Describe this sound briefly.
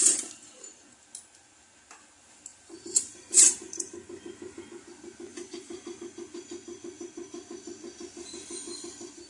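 Metal tools clicking down on a soldering brick a few times.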